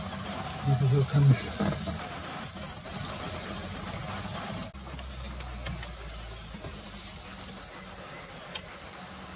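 Steady high-pitched trilling chorus of insects in dusk vegetation. A short, sharp high call rings out over it twice, about four seconds apart, and is the loudest sound.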